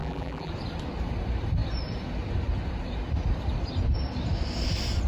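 Wind rumbling on the microphone, with a few stronger gusts, over faint outdoor background noise; no train is passing.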